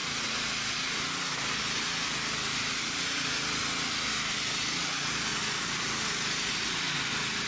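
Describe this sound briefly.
Airless spray gun spraying roof coating onto corrugated metal: a steady, loud hiss. A machine runs steadily underneath it.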